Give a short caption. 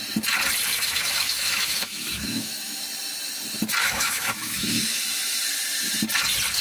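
Air plasma cutter (Jasic Cut 45) on a CNC table.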